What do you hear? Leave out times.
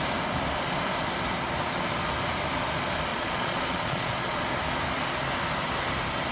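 Brand-new CFM56 turbofan running steadily at ground idle: an even, loud rushing noise with a faint high whine over it.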